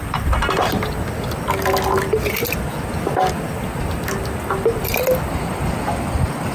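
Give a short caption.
Wooden spoon scooping thick grape jam, whole grapes in syrup, from a metal basin and spooning it into a glass jar. Wet squelching and dripping.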